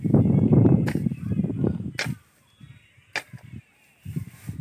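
Hand hoe chopping into grassy soil: three sharp strikes about a second apart, with rough scraping of the blade through grass and earth around them.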